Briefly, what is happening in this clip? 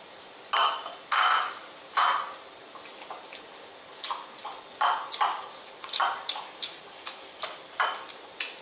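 Kittens eating dry cat food from a ceramic bowl on a tile floor: irregular sharp clicks of kibble being crunched and knocking against the bowl.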